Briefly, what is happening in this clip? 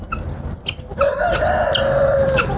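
Chickens clucking with scattered short calls.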